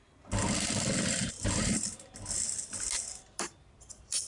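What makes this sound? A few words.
scissors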